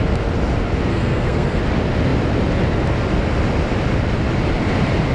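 Steady wind noise rushing over the microphone of a rider on a Yamaha Aerox 155 scooter at around 80–90 km/h.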